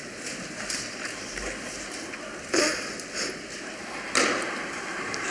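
A man's short, sharp breaths through the nose close to a microphone, three times: at the start, about halfway through and near the end. They are stifled laughter.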